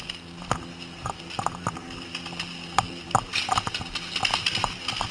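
Paintball markers firing: scattered sharp pops at irregular intervals, with a quick run of shots a little past the middle.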